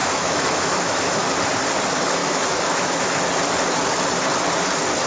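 Creek water rushing steadily over small cascades and riffles.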